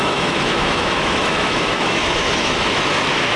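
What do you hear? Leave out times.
Jet airliner engines: the low roar of an Airbus A320 at takeoff power.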